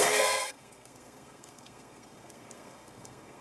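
A woman's voice briefly at the start, then a low, steady hiss of kitchen room noise with a few faint small ticks.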